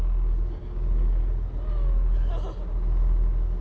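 A tour boat's engine running with a steady low drone, heard from inside the boat's wheelhouse.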